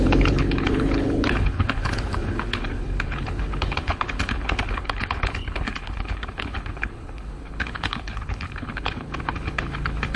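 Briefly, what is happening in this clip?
Typing on a computer keyboard.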